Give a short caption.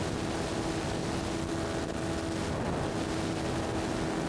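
120-size nitro (glow-fuel) model airplane engine running steadily at flying throttle with its propeller, heard close-up from a camera mounted just behind it, with wind rush over the airframe.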